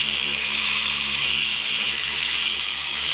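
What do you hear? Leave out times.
Corded electric orbital polisher with a foam pad running steadily as it buffs polish onto a painted motorcycle fairing, with a steady motor hum and a hiss from the pad.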